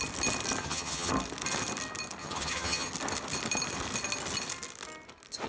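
Dry ring-shaped cereal pouring from a box into a ceramic bowl, the pieces clattering and clinking against the bowl in a dense patter.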